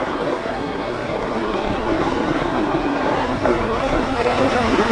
Cerezales del Condado, León, España - Taller MT Soplete